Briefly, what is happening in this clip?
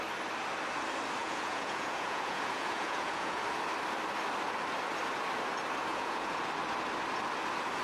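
City road traffic.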